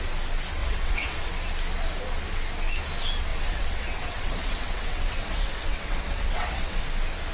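Steady background noise with a low hum, scattered short high chirps, and soft chewing and hand sounds of rice being eaten by hand from a steel plate.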